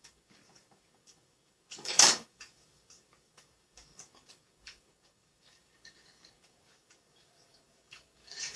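Eating sounds at a table: scattered small clicks and smacks of chewing and chopsticks. One loud, short rushing noise comes about two seconds in, and a softer one shortly before the end.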